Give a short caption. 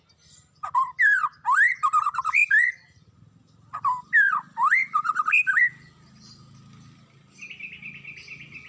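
White-rumped shama singing loud, clear phrases of quick rising whistled notes.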